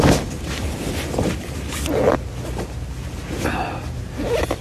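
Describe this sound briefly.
Sleeping bag being unzipped and climbed into: several zipper runs and rustling of its nylon shell, with a few louder rasps.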